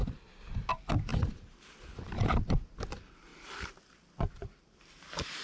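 Camping gear being handled: a hard plastic Nalgene bottle and cookware knocked and clinked, a series of sharp knocks and clicks, several in quick succession about half a second in and again near the middle, then single ones later.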